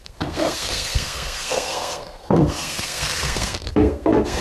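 A flat trowel scraping across a damp sand-mix (deck mud) mortar bed, smoothing the surface of a shower pan. There are about three long strokes, each starting with a light knock as the trowel lands.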